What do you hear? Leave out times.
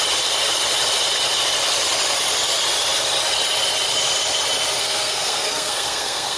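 Chevrolet 409 cubic-inch V8 (340 hp version) idling steadily, heard up close in the engine bay by the alternator and fan belts.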